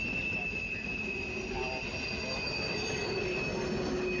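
Freight train rolling past, its wheels giving a steady high-pitched squeal against the rails over the rumble of the cars.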